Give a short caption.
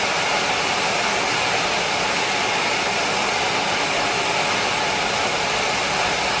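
Numatic Henry vacuum cleaner running steadily, its motor noise unchanging.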